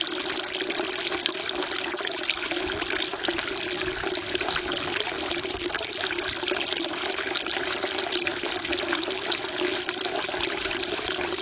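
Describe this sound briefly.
Water falling into a stone temple water trough, a steady, unbroken splashing trickle.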